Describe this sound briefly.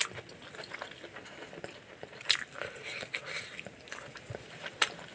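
Close-miked chewing of chicken curry and rice eaten by hand: a continuous run of sharp mouth clicks and smacks.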